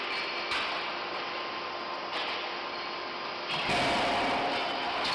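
Loud, steady machine noise from a CNC hydraulic die forging hammer at work in a forge shop. It grows louder and deeper about three and a half seconds in.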